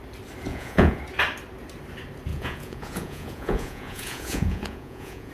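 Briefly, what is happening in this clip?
A handful of scattered, irregular knocks and thumps, like footsteps and handling while moving through the rooms.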